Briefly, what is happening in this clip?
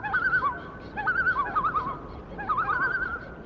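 Bird calls.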